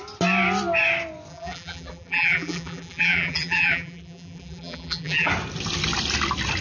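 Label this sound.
water pouring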